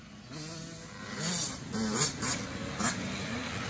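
2022 Yamaha YZ85's 85cc two-stroke single-cylinder engine revving up and down as the bike rides the dirt trail, quieter at first and growing louder as it comes closer.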